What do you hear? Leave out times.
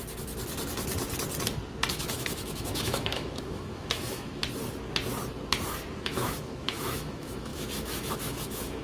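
A crayon shading across paper on a clipboard: a steady dry rubbing and scratching.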